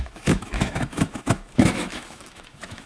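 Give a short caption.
Cardboard shipping box being torn open by hand: a quick, irregular run of thumps and knocks on the box, with scraping and ripping of the taped cardboard flaps.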